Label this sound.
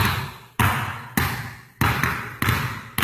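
basketball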